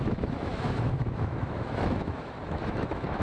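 Loud, steady wind buffeting on the microphone while riding a motor scooter at speed, with road and engine noise mixed in underneath.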